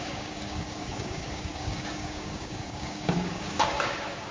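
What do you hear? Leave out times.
Block recycling crusher machine running with a steady mechanical hum and a constant tone, crushing broken cement blocks.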